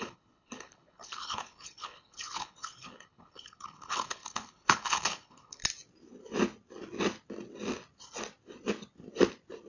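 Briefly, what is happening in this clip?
Biting and chewing pieces of hard ice shaped like steamed buns, made by packing and freezing without water, close to the microphone: a steady stream of crisp crunches and crackles.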